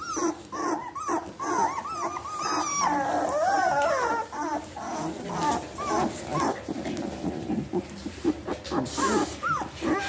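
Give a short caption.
A litter of young Australian Shepherd puppies whimpering and squeaking: many short, high, overlapping cries that rise and fall.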